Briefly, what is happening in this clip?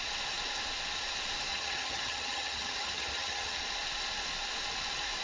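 Steady rushing of a swollen, muddy river pouring over rocks, under a constant high whine that does not change.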